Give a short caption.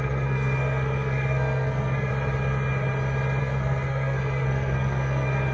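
Tractor engine running steadily under load while pulling a soil-working implement, one even pitch with no breaks.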